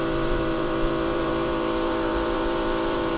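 Steady machine hum made of several held tones, with a few brief soft knocks.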